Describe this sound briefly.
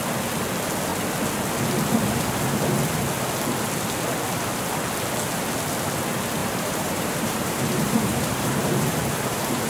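Steady rain falling, an even hiss.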